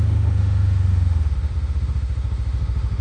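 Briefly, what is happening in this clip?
Segway Villain side-by-side's engine running under way.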